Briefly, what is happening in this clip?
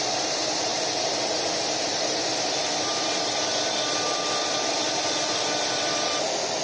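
A 1325 ATC CNC router running, its spindle motors whirring steadily with machining hiss as it works a wooden board.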